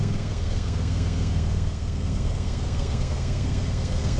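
Harley-Davidson Ultra Limited's V-twin engine running steadily, its low note shifting slightly a couple of times.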